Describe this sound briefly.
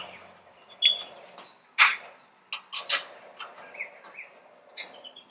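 A string of sharp metallic clicks and clatters from a set of Allen keys in their plastic holder and a key working a radiator-support bolt.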